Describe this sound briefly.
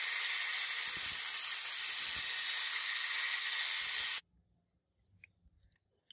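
Angle grinder with a thin cutting disc cutting into a steel bolt.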